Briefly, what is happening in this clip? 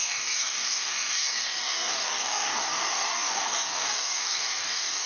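Circular saw running along a guide rail and cutting a tapered dado groove into plywood: a steady, continuous run of blade-in-wood noise with only small dips in level.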